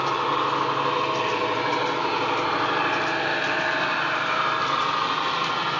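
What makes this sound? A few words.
model locomotive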